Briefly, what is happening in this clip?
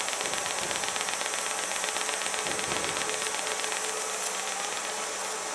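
TIG welding arc on DC electrode negative, running flat out at 200 amps while cast iron filler rod is fed into a ground-out crack in a cast iron bracket.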